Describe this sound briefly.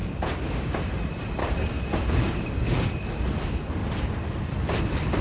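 New York City subway train running along the track: a continuous rumble, a steady high-pitched whine, and sharp clicks at irregular intervals as the wheels pass over rail joints.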